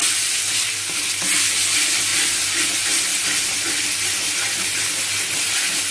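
Ground spice paste with lemongrass and lime leaves sizzling as it is dry-fried in a wok and stirred and scraped with a wooden spatula, the paste being toasted until fragrant. A low steady hum runs underneath.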